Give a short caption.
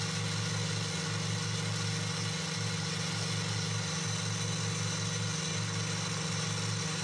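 Stand mixer motor running steadily at medium speed, its wire whisk beating egg whites in a stainless steel bowl for meringue, a constant machine hum.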